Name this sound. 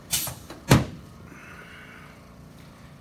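chiropractic adjustment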